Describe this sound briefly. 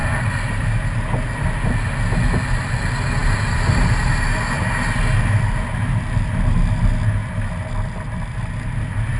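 Subaru WRX turbocharged flat-four engine running as the car drives uphill, its pitch rising and falling, over steady tyre and road noise on a wet, slushy road surface.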